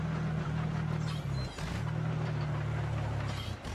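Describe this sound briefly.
Bristol 25 crawler dozer's engine running under load as it pushes a heap of pine needles and soil, its steady low note dipping and recovering a few times, with a few sharp clanks.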